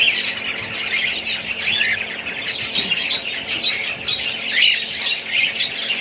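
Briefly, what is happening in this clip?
A flock of aviary parrots, cockatiels among them, chattering all at once: continuous overlapping chirps and squawks with no pause. A faint steady hum runs underneath.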